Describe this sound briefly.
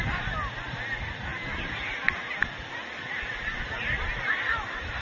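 Birds calling.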